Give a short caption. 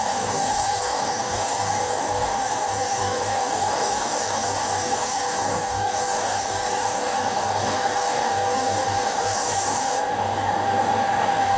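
Electric belt sander with a narrow-belt attachment running with a steady whine, while the blades of a Hastelloy X nickel-alloy turbine wheel blank are sanded on the belt.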